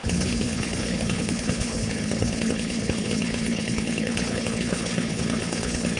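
Two-stroke chainsaw idling steadily, with no revving.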